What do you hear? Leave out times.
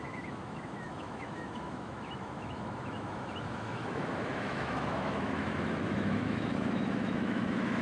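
Road traffic.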